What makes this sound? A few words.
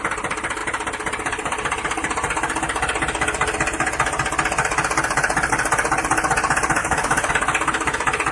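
tractor engine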